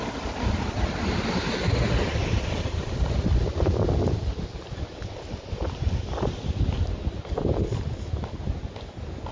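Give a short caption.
Outdoor street ambience while walking: footsteps on a sidewalk and wind on the microphone.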